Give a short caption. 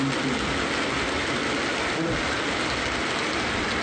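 Model freight train rolling along the layout track, a steady rattling hiss of small wheels on rail.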